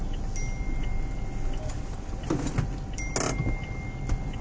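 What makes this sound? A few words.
car interior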